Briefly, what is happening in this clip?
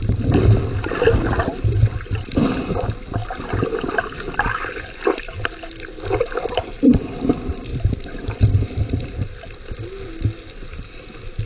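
Water sloshing and bubbling heard underwater, muffled and uneven, with a few sharper splashes.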